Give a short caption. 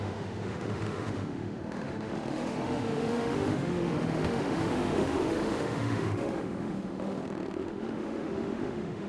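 Several racing lawn mowers' small engines running at full throttle, their pitch rising and falling through the corners.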